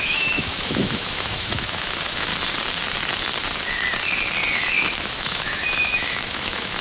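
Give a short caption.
Steady rain falling.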